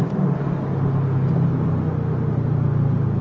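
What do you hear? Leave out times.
A 2011 Subaru WRX's turbocharged 2.5-litre flat-four, with a COBB intake and Stage 1 tune, heard from inside the cabin under hard acceleration. The engine note rises with revs and drops at each gear change, and this happens several times, with a brief rush of air at the shifts from the bypass valve.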